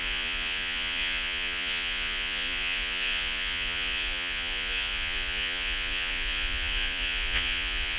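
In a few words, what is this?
meltwater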